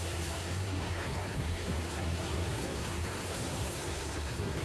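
Covered hopper cars of a grain train rolling past close by: a steady, loud rumble and clatter of steel wheels on the rails.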